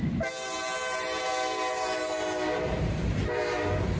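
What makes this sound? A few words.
freight train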